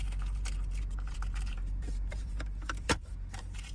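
Rustling and clicking of someone rummaging through small items inside a car, over a steady low hum, with one sharper knock about three seconds in.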